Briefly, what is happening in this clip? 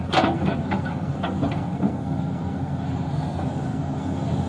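Hyundai 225 LC crawler excavator's diesel engine running steadily under digging load.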